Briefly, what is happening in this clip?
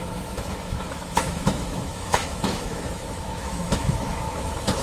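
Passenger train coaches rolling past, their wheels clicking irregularly over rail joints above a steady rumble.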